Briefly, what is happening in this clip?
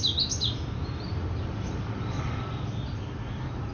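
Cinereous tit (gelatik batu) singing.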